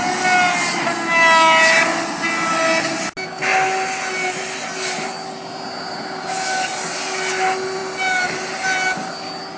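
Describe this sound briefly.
Compact router running at high speed, a steady whine whose pitch dips and recovers again and again as the bit bites into the wood, cutting a decorative profile into a panel along a jig's guide rails.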